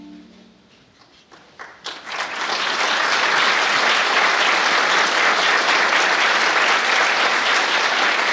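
A clarinet choir's final held chord dies away, and after a short pause a few claps start and the audience breaks into steady applause, which cuts off abruptly.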